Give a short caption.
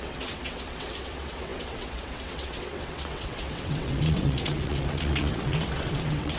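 Steady heavy rain falling, with many separate drops striking and dripping off a roof's eaves.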